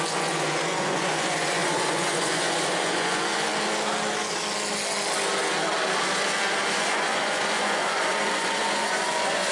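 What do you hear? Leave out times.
Engines of several Bomber-class stock cars racing together on an oval track, their pitch rising and falling as the drivers get on and off the throttle.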